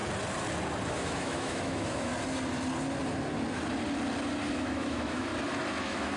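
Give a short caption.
A pack of dirt-track race trucks running hard under green, their engines making a loud, steady drone whose pitch shifts a little as the field goes around the track.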